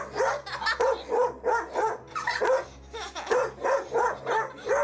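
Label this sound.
dog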